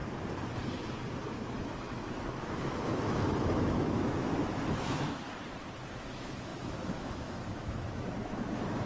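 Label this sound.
waves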